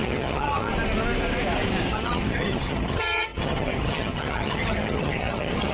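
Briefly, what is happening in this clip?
Bus engine and road noise heard from inside the cabin of a fast-moving coach, with vehicle horns honking.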